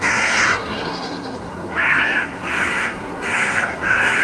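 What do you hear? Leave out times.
Crows cawing.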